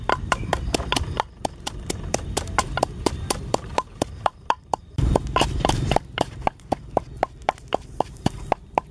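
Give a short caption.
Wooden pestle pounding in a clay mortar.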